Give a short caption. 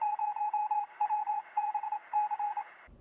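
Morse code: a single mid-pitched beep keyed on and off in short and long elements over a radio-like hiss.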